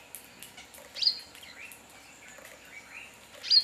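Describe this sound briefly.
A flock of village weavers chattering softly while feeding.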